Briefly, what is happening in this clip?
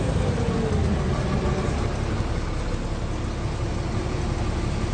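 Diesel engine and drivetrain of a Volvo B7LA articulated bus, heard from inside the passenger cabin.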